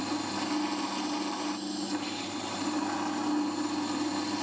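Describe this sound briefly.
Milling machine spindle running steadily with a constant motor whine, drilling through a drill jig into a steel workpiece held in the vice.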